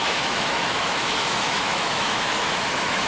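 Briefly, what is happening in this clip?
Large geothermal fumarole venting steam and gas very strongly: a loud, steady hiss like a factory boiler.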